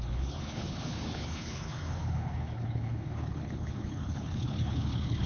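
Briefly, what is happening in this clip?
Pickup truck engines pulling away.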